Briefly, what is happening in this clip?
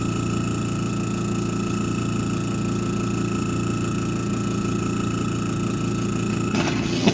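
Steady hum of a small air compressor feeding an airbrush, running without change.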